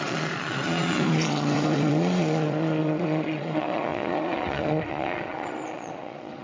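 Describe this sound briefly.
Fiat Abarth 500 R3T rally car's turbocharged four-cylinder engine at full throttle, its pitch rising and dipping as it changes gear while it passes.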